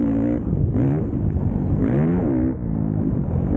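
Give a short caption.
Motocross bike engine at race pace, revving hard and dropping back again and again as the rider opens and shuts the throttle and shifts through the gears.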